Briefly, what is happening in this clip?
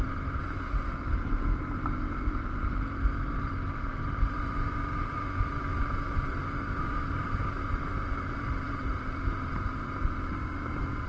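BMW R1150GS Adventure's boxer twin running steadily on a gravel track, over a low rumble of wind and gravel.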